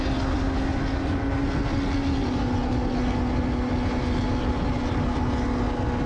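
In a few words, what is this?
motorcycle engine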